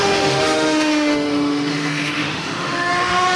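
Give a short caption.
Several IMSA GT and prototype race cars' engines passing one after another through a corner. Their overlapping engine notes keep rising and falling in pitch.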